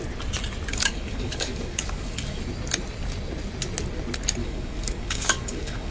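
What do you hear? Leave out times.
A person eating idli by hand.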